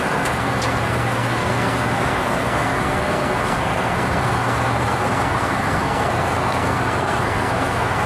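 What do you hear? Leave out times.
Amtrak Pacific Surfliner train departing, hauled by an F59PHI diesel locomotive: a steady loud rumble of the engine and bilevel cars rolling over the rails, fading gradually as the train pulls away.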